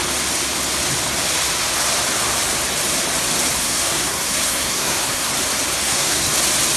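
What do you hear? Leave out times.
Istobal M12 rollover car wash running.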